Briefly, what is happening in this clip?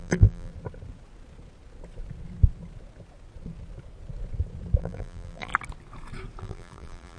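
Muffled underwater rumble and gurgling picked up by a camera held under water.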